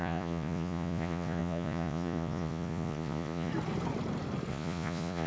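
Small boat motor running steadily at low throttle, a constant low drone.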